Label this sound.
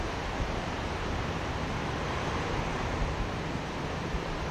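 ocean surf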